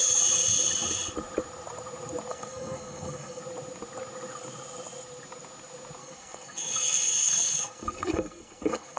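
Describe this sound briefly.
Scuba diver breathing through a regulator underwater: a hissing inhale through the demand valve alternates with a rush of exhaled bubbles, over several breath cycles, with a faint steady hum underneath.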